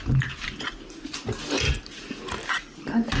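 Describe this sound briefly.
Forks and spoons clinking and scraping on ceramic plates as people eat, in scattered irregular clicks.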